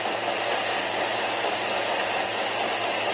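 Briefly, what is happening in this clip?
Thermomix blending oats, dates and coconut water into oat milk at high speed: a loud, steady whir of the motor and churning liquid in the steel bowl.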